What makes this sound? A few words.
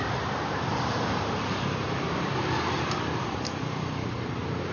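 motor vehicle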